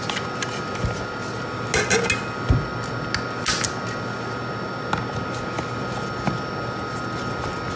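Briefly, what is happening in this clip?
Hands handling an opened two-way radio's metal and plastic case on a workbench: scattered light clicks and taps.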